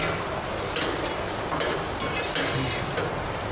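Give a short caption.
Spatula knocking and scraping against a cooking pot while stirring chicken pieces in masala.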